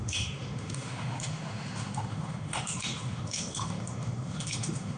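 Monkeys biting and chewing grilled corn: faint, irregular little crunches and smacks.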